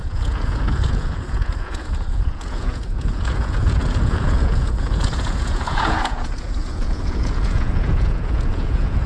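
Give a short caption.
Mountain bike riding down a dirt trail: wind rushing over a chest-mounted action camera's microphone, mixed with tyre roll and the rattle of the bike over rough ground.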